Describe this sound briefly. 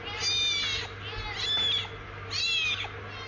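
A newborn kitten mewing.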